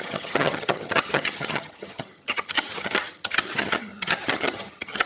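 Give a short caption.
Plastic shrink wrap being torn off a sealed box of trading cards and the cellophane-wrapped packs handled: continuous crinkling and crackling of plastic film with many sharp crackles.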